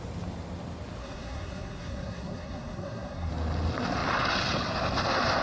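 Renault Mégane doing a donut on loose dirt: engine revving and tyres spinning. It becomes a loud rushing noise about three and a half seconds in, then cuts off suddenly near the end.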